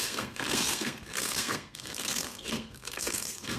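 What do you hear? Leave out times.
Glossy slime squeezed and kneaded by hand: first scattered small pops.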